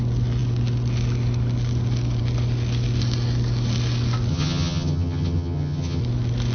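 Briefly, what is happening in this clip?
Omelet sizzling quietly in a nonstick frying pan on low heat, with occasional light clicks and scrapes from a silicone spatula and fork as it is rolled. A steady low hum runs underneath.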